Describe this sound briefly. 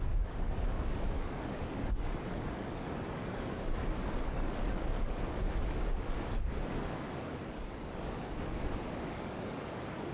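Surf breaking and washing over a rocky reef as a steady rushing noise, with gusts of wind buffeting the microphone in low rumbles that come and go.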